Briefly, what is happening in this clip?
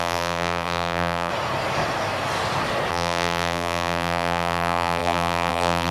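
Unrebuilt Bulleid Battle of Britain class three-cylinder steam locomotive running tender-first through a station, its sound growing slowly louder as it approaches.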